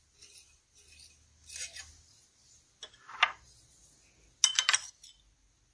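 Metal spoon clinking against a glass bowl as a ball is scooped out of the thick sauce: a couple of single clinks, then a quick run of several clinks about four and a half seconds in.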